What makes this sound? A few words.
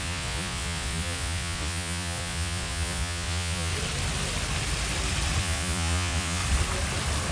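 water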